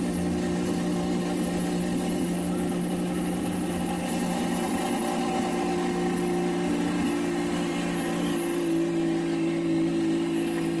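Second-generation Dodge Ram's 5.9 Cummins turbo-diesel at full throttle, pulling a weight-transfer sled: a loud, steady engine drone with a high whistle over it. The sound drops off sharply at the very end as the truck comes off the throttle.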